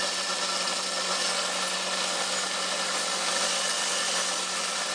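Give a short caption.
Bench pillar drill running steadily with a constant motor hum, used to drill a small hole in a brass model steam-engine frame.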